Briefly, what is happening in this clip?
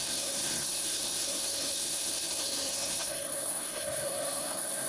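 Metal lathe spindle spinning up with a rising whine to about 1000 rpm and running steadily.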